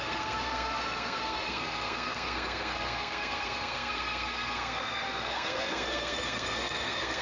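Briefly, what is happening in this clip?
Electric drill spinning a thin wooden stick through a chisel dowel jig, turning it into an 8 mm dowel.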